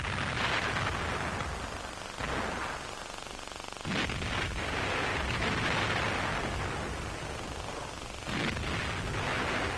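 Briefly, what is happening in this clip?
Heavy artillery bombardment.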